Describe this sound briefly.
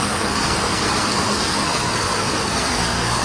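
Heavy thunderstorm rain pouring down on trees and ground: a continuous, even hiss that holds steady throughout.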